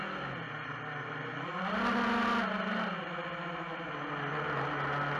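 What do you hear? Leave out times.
FPV racing quadcopter's brushless motors and propellers whining, heard loud through the onboard camera.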